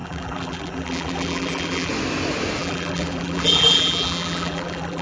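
Steady hum of a motor vehicle engine, swelling a little toward the middle, with a brief high-pitched tone just before four seconds in.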